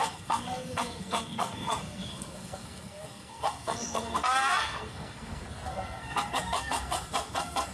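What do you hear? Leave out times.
A chicken cackling: long runs of quick, evenly spaced clucks, several times rising into a louder squawk.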